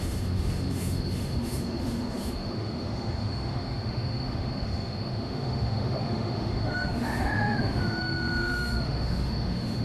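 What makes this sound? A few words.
rooster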